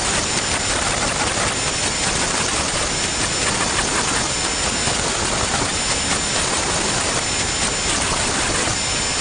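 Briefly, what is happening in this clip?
A Shapeoko XXL CNC router's 1/4-inch palm-router spindle cutting Baltic birch plywood, with a vacuum hose on its dust boot.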